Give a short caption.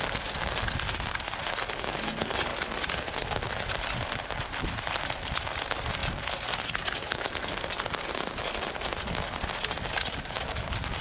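Jeep driving on a rocky gravel trail: a steady crackle of tyres on loose stone over the low hum of the engine.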